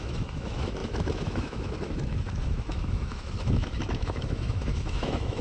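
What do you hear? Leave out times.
Wind buffeting an action camera's microphone while a mountain bike rolls over a rocky, gravelly trail, with frequent knocks and rattles as the tyres hit stones.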